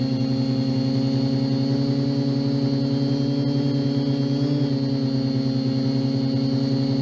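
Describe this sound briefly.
MJX Bugs 2W quadcopter's brushless motors and propellers hovering, a steady pitched hum heard through the GoPro mounted on the drone.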